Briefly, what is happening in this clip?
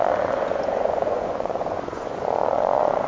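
Breeding chorus of common frogs (Rana temporaria).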